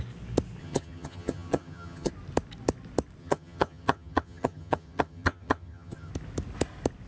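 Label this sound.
mortar and pestle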